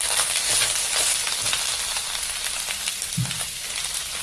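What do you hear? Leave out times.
Chopped mustard greens and cabbage sizzling in a hot wok while a spatula stirs and tosses them, with frequent short clicks and scrapes of the spatula against the pan.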